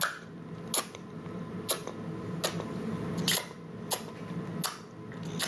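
A baby making a string of sharp clicking sounds with his mouth, about eight clicks at a steady pace of roughly one every three-quarters of a second.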